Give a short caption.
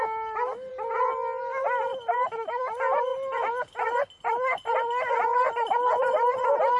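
A pack of beagles baying, several voices overlapping almost without pause as the hounds run a rabbit's scent trail.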